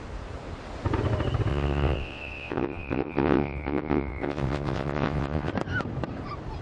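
Aerial fireworks shells launching and bursting: a low boom about half a second in, then a whistle whose pitch slowly falls, over a quick run of sharp bangs and crackles.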